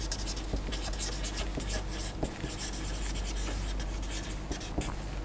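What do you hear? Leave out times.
Marker pen writing on paper: a run of faint, quick scratchy strokes as a line of words is written.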